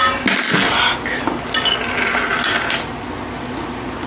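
Sharp metallic clinks and knocks, several in the first three seconds, from an inline skate frame and its bolt hardware being worked by hand against the boot while trying to mount the frame on a stripped bolt.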